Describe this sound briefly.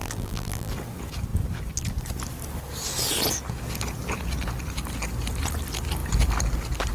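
Close-miked chewing and wet mouth clicks of a person eating soft braised kimchi with rice from a spoon.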